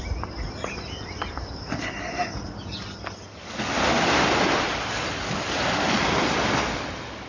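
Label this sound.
waves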